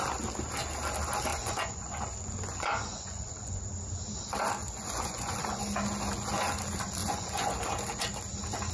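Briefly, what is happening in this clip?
A steady high insect chirr runs underneath.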